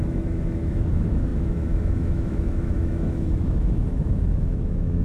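Yamaha R15's single-cylinder 155 cc engine running hard at steady high speed, with heavy wind rush on the microphone; the steady engine note fades about halfway through.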